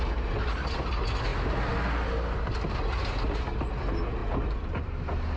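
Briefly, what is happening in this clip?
Railway passenger coaches rolling past close by: a steady low rumble with the wheels clicking over the rails and a few brief high-pitched wheel squeals.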